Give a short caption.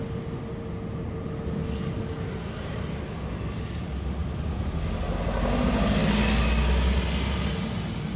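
Steady engine and road rumble heard from inside a car moving through city traffic.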